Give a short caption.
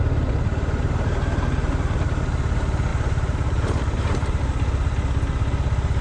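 Bajaj Dominar 400's single-cylinder engine running steadily at low road speed, heard from on the motorcycle.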